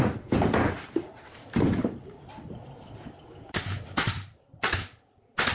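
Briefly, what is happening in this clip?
Irregular knocks and thunks mixed with sharp clicks, some in quick runs of three to five, from hand work with pieces and tools during woodworking.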